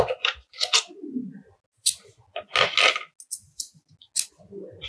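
Irregular light clicks and taps from small tools and parts being handled on a plastic drone frame, with a short cluster of rattles about three seconds in.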